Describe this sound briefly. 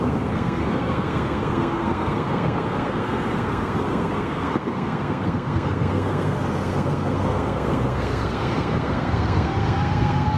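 Continuous jet airliner engine noise.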